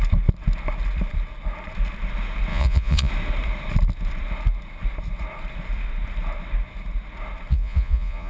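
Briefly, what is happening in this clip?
Helmet-camera sound of a downhill mountain bike ridden fast over a dirt forest trail: wind rushing over the microphone with a constant low rumble, and the bike rattling and knocking over bumps and roots.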